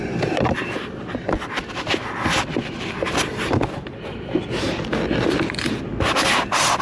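Handling noise: irregular rubbing and scraping with scattered sharp clicks and knocks as the camera is moved about and set up under a car's dashboard, with a couple of longer rubbing rustles near the end.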